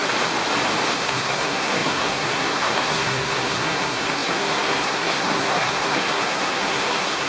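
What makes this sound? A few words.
rain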